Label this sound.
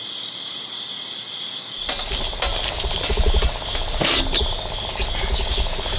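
insect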